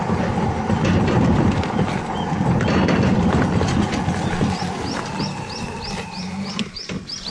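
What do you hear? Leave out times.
Makita battery-powered wheelbarrow running with a steady electric motor hum as it rolls over rough gravel and grass, its wooden deck boards and steel frame clattering at the bumps.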